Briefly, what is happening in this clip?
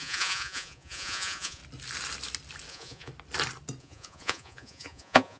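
Slime being squished and kneaded by hand.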